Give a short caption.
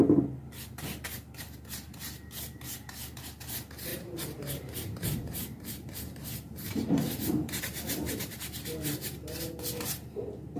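Bristles of a paintbrush scratching across a cut-out wooden letter as a finish is brushed on, in a quick run of short strokes.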